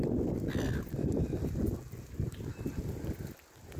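Wind buffeting a phone's microphone outdoors, an uneven low rumble broken by irregular soft thumps, with a faint tick or two; it eases off briefly near the end.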